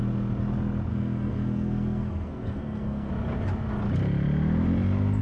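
Golf cart running as it drives along, with a steady hum. The sound eases a little about halfway, then rises in pitch about three and a half seconds in as the cart speeds up again.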